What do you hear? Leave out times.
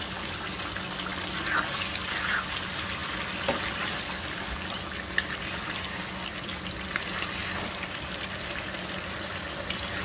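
Chicken and pineapple sauce simmering and bubbling in a pan as it reduces to thicken, with a few sharp pops.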